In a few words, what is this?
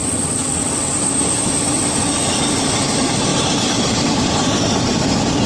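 freight train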